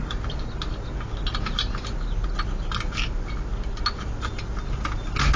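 Small clicks and taps of cable connectors being handled and pushed onto the header pins of an Atari 1050 floppy drive's circuit board, with one louder knock near the end.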